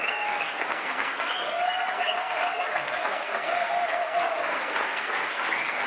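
Audience applauding steadily, with a few high voices calling out over the clapping.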